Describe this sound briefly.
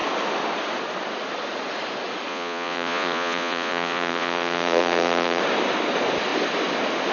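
Ocean waves breaking and washing up a beach: a continuous rush of surf that swells and ebbs as each wave comes in, with a few short, sharper splashes.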